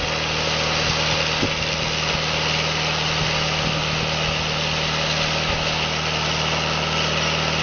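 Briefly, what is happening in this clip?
Portable band sawmill's engine running steadily.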